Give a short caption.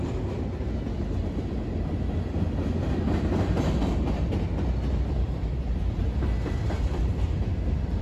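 Freight train cars rolling past close by: a steady rumble and clatter of steel wheels on the rails.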